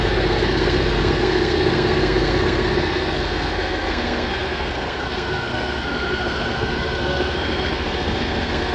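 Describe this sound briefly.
Triumph Thunderbird motorcycle engine running steadily at a relaxed cruise under wind rush, its pitch drifting gently up and down with the throttle.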